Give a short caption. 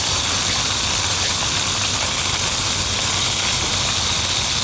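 Hose spray nozzle spraying water onto a freshly sawn sycamore slab.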